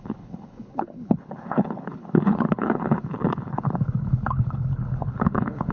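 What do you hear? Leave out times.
Muffled, irregular knocking and sloshing water picked up by an underwater camera in its housing.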